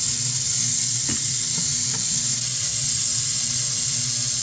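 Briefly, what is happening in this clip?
Ultrasonic cleaner running a rinse cycle in distilled water with a steady high-pitched hiss from the cavitating water around the gun parts.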